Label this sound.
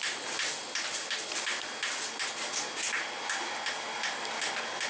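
ticking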